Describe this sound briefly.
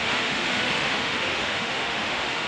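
Steady industrial and traffic noise, an even rushing hum with no breaks.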